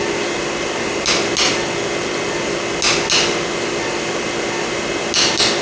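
Mallet tapping a microfracture awl into the bone of the greater tuberosity to make marrow vents: three pairs of sharp taps about two seconds apart, over a steady low hum.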